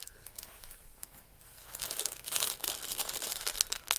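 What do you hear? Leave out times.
Plastic and paper packaging of a small blind-box collectible figure crinkling and tearing as it is unwrapped by hand.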